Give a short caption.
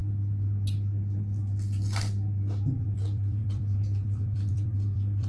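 Close-up chewing of raw spring onion and other raw vegetables.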